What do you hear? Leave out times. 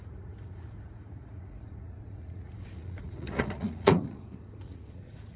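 A 2005 Ford Ranger's cab door being opened.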